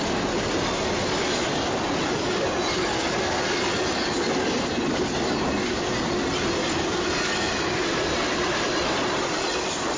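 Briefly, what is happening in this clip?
Intermodal freight train of trailer-carrying flatcars rolling past at speed.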